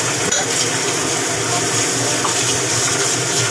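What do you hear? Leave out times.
Kitchen clatter.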